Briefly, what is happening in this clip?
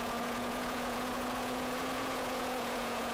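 Motorcycle engine running at a steady cruising speed.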